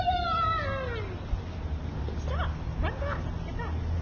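A child's long, high-pitched yell that falls away in pitch at the end, followed a couple of seconds later by a few short squeals.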